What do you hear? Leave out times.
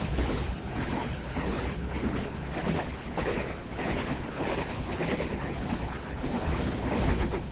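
Passenger train running, heard from inside the carriage: a steady rumble with the wheels clacking over the rail joints.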